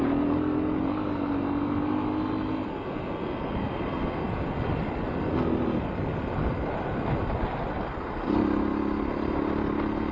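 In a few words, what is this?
vehicle engine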